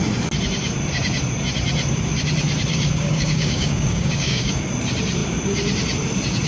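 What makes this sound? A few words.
insects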